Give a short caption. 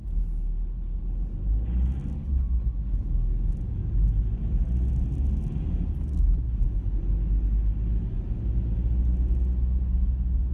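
Car driving on city streets, heard from inside the cabin.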